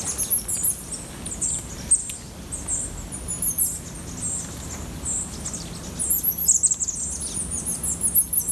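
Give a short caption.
Small songbirds singing many short, high-pitched chirping phrases over a low, steady background rumble.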